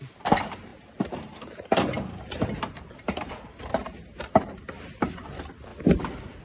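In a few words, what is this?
ladder climbing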